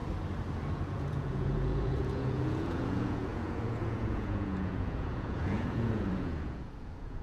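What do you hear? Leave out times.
Volkswagen Scirocco cars accelerating away one after another, the engine note rising in pitch several times as each pulls away. There are abrupt breaks where one car's sound gives way to the next.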